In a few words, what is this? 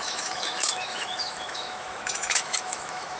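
bird, spoon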